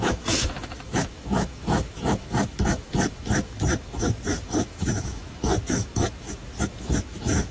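Graphik Line Maker 0.3 mm fineliner pen scratching on paper in short quick strokes, about three a second, faint.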